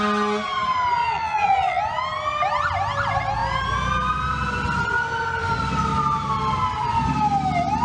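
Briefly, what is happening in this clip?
Several fire engine sirens wailing together in overlapping rising and falling sweeps, with short bursts of fast yelping.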